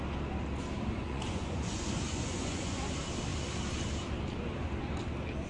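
City street traffic: a steady low rumble of passing vehicles, with a hiss of air from about two to four seconds in.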